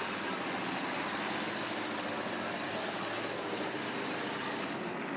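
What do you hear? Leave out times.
Several saloon race cars' engines running at speed around a dirt speedway track, heard from a distance as a steady blended engine noise.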